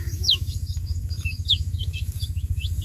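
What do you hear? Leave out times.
Baby chicks peeping.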